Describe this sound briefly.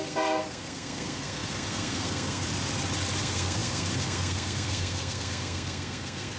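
A GE C40-8W-led diesel freight train passing.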